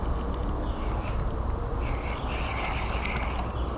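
Outdoor ambience with a steady low rumble, and a bird calling a few times in the middle.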